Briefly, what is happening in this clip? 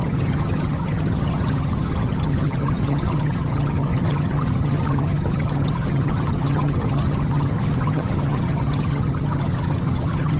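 Built-in Minn Kota electric motor of an Old Town Sportsman 106MK kayak running steadily under way, a low, even hum with water washing along the hull.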